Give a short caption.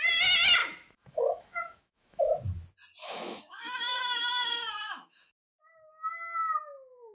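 Cat yowling and meowing.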